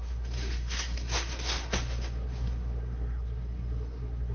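Cellophane wrapper of a trading-card cello pack crinkling as the cards are slid out, in a cluster of crackles about half a second to two seconds in. A steady low electrical hum runs underneath.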